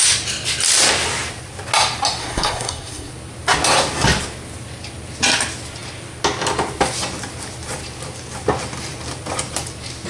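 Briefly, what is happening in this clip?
Hex-key screw removal and taking apart the plastic housing of a Terumo TSCD-II sterile tube welder.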